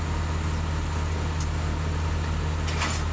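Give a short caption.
Diesel engine of a rail maintenance vehicle running at a steady low drone, with a few light clicks.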